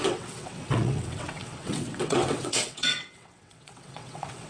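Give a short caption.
A spoon knocking and scraping against a metal cooking pot while groundnut soup with fresh vegetable leaves is stirred.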